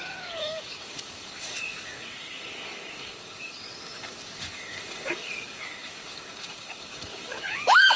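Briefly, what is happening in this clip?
A puppy and a kitten at rough play, mostly quiet.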